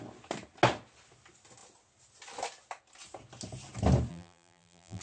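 Objects being moved and set down on a workbench shelf: a few sharp knocks and clatters, with a heavier thud about four seconds in.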